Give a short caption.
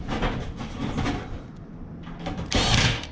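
Handling of tools and sheet-metal parts: a string of irregular knocks, clunks and rustles.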